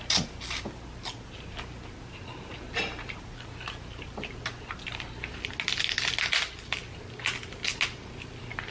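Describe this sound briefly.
Cooked Dungeness crab shell being cracked and the meat pulled apart by hand, with chewing, picked up close to the microphone. Scattered sharp cracks and clicks.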